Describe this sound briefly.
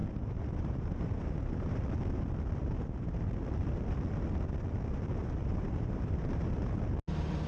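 Cessna 152's four-cylinder Lycoming engine and propeller droning steadily in flight, heard inside the cockpit with rushing air noise.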